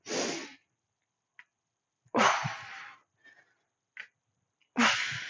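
A woman's hard breaths through heavy kettlebell deadlift reps: three forceful breaths about two and a half seconds apart, each starting sharply and trailing off, with a couple of faint ticks between them.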